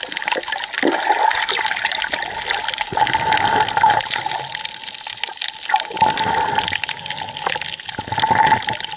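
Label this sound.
water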